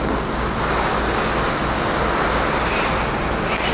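Fingernails scratching a coarse woven upholstery fabric pillow cover: a few separate scratches, then a steady scratchy hiss from about a second in until just before the end.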